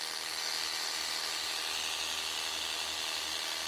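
Worx Hydroshot Nitro cordless pressure washer running steadily, its pump buzzing as the narrow water jet hisses onto concrete.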